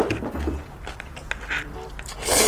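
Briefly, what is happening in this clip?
Spicy cold buckwheat noodles (mul-naengmyeon) slurped from the bowl.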